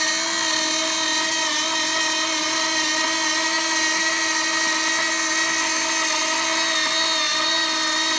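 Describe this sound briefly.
Hand-held rotary tool with a cutting-guide base running at high speed, its thin bit cutting through plywood: a steady high whine.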